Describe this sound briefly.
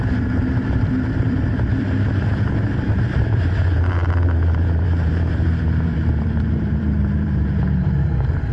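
Engine of the vehicle carrying the camera running as it drives along, its pitch rising and falling again and again as speed changes.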